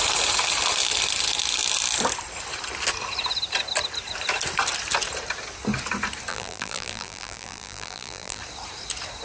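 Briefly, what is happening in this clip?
Daiwa Crosscast 5500 spinning reels working as surf-casting rods are set out.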